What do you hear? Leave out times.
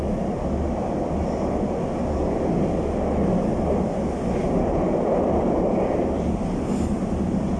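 Steady running noise inside a Moscow Metro 81-775/776/777 car travelling through the tunnel: a dense low rumble of the wheels and running gear.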